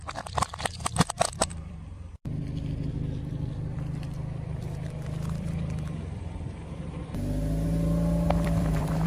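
Car tyre rolling over hard plastic and crushing it, a rapid run of cracks and snaps for about two seconds. Then the car's engine running steadily as the tyre squashes softer things, with a few faint crackles, getting louder near the end.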